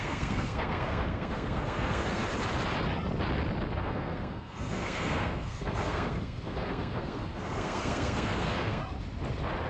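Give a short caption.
Onboard sound of an electric KTM Freeride dirt bike being ridden on a dirt motocross track.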